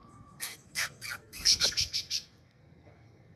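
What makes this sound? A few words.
thrush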